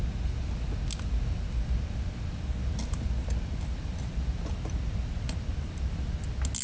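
Sparse light clicks and taps from tweezers and small drone parts being handled on a workbench, over a steady low hum. A brief, louder scrape comes a little before the end.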